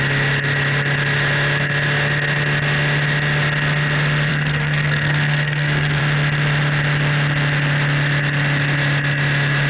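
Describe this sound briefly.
Motorcycle engine holding a steady drone at cruising speed.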